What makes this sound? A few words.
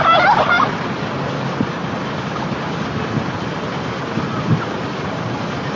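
turkey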